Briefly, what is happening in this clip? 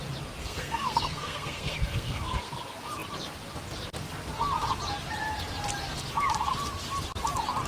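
Chickens clucking.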